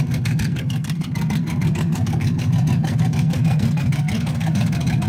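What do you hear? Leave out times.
1972 Chevy Nova's 350 small-block V8 running loudly with a rapid, even exhaust pulse.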